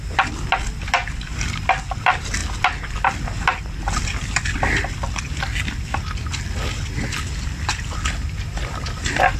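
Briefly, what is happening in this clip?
Water buffalo grazing close by, tearing off and chewing wet grass.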